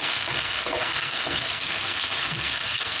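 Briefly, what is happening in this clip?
Chopped onion, garlic and ginger sizzling steadily in hot oil in a black kadai, with a wooden spoon scraping and knocking against the pan in frequent short strokes as they are stirred and sautéed.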